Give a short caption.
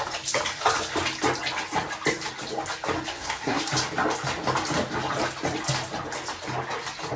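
Bath water splashing and sloshing around a cat sitting in a filled, foamy bathtub.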